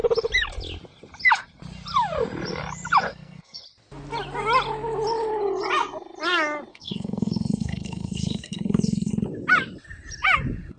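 Cheetah vocalizations: a run of short high chirps and yelps, many sweeping up or down in pitch, with stretches of low pulsing rumble between and beneath them.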